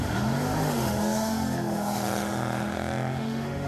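Muscle car engine revving: its pitch climbs and drops twice in the first second, then it holds a steady, loud note.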